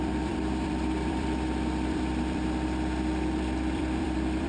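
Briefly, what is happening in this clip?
New Holland Boomer 35 compact tractor's diesel engine running steadily.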